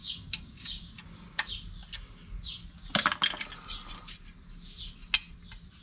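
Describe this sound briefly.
Light metallic clicks and clinks of drum-brake parts being handled: a brake shoe, its return springs and small hardware knocking together, at irregular moments, with a couple of louder knocks early on.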